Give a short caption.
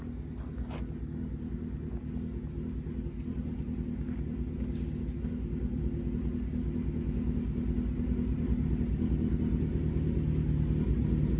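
A large engine idling steadily with a low rumble.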